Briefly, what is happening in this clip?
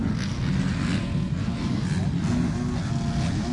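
Many motocross bike engines running and revving together as a field of race bikes gets under way.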